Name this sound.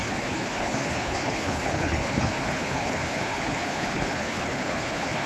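rushing noise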